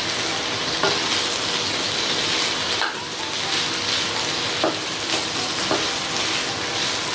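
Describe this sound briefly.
Sliced ivy gourd (coccinia) sizzling steadily in hot oil in a frying pan on low heat, while a spatula stirs through it. Scattered short clicks are the spatula scraping and knocking against the pan.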